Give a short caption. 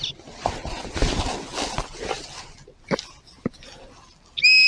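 Metal detector giving target tones.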